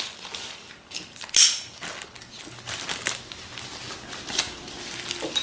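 Product packaging being handled and opened: rustling and crinkling with small clicks, and one sharp, loud snap about one and a half seconds in.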